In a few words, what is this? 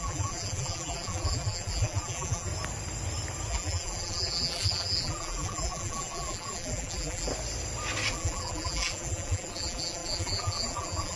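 insects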